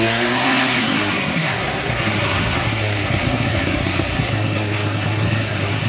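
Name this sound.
motorcycle engine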